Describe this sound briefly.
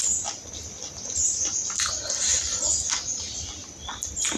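Close-up mouth sounds of someone chewing soft steamed veg paneer momos: quiet, wet smacks and clicks at irregular intervals.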